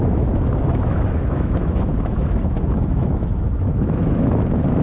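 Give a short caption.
Motorcycle engine running steadily as the bike rides along a grassy track, with heavy wind rumble on the camera microphone.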